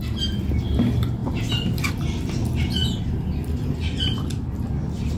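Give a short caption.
Close-up eating sounds: chewing with many short wet mouth clicks and smacks, and fingers squishing rice and fish curry together on a plate. A steady low hum runs underneath.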